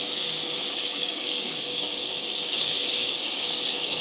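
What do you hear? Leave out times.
Bitter gourd slices frying in hot oil in a nonstick pan: a steady sizzle, with the scrape and clatter of a metal ladle stirring them. A steady hum runs underneath.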